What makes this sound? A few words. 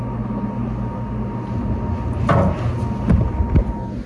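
objects on counter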